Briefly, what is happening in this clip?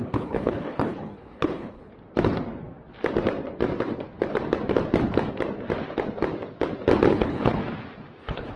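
Aerial fireworks bursting one after another.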